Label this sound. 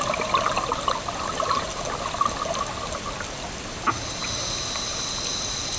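scuba regulator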